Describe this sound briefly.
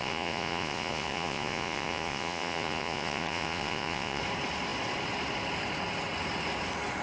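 A 2012 Nova Bus LFS articulated city bus idling at the curb, a steady engine and fan drone.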